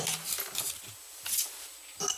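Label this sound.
knock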